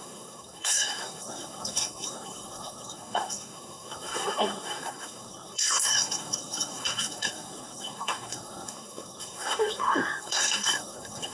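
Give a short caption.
Single pieces of dry dog food dropped one at a time into a stainless-steel dog bowl, each landing with a sharp ting.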